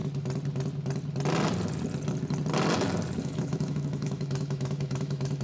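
Harley-Davidson Milwaukee-Eight 131 cubic-inch V-twin running through its exhaust: a steady, pulsing idle with two short throttle blips, about a second and a half and about two and a half seconds in.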